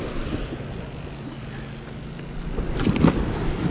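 Wind buffeting the microphone over a low steady rumble, with a short cluster of sharp knocks about three seconds in.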